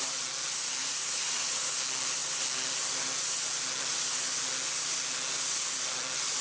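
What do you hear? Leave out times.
High-pressure water jet from a Hyundai HYW4000P 4000 psi petrol pressure washer hissing steadily as it blasts onto tarmac, with the washer's petrol engine running underneath as a steady hum.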